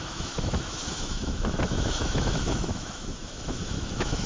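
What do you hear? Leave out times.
Strong wind buffeting the microphone over water rushing and splashing along the hull of a sailboat driving through choppy water, the noise swelling and easing with the gusts.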